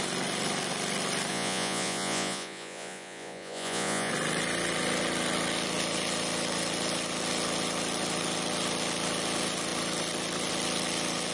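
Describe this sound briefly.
Embroidery machine stitching at speed, a steady mechanical hum.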